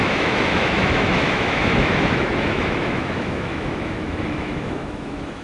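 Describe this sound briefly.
Wind buffeting the microphone of a camera on a moving bicycle.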